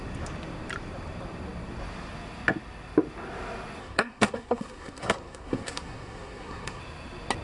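Scattered sharp clinks and knocks of stainless-steel bowls and a ladle over a steady kitchen hum, most of them bunched together in the middle.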